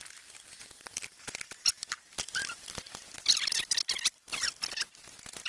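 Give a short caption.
Rubber hoses and plastic engine-bay parts being handled and pushed into place by gloved hands: rapid, irregular squeaks, creaks and crackles that start and stop.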